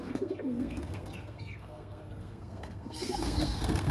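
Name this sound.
pigeon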